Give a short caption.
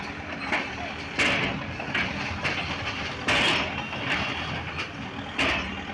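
Manitou TLB 844S backhoe loader's diesel engine running while its arm breaks down brick walls: repeated knocks and crashes of falling masonry, bamboo and metal sheeting, with several heavier collapses along the way.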